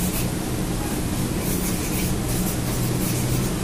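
Marker pen writing on a whiteboard: faint scratchy strokes as a line of words is written.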